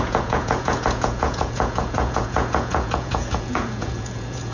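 Kitchen knife chopping carrots on a cutting board: quick even strokes about six a second, easing after about three seconds to a couple of single chops.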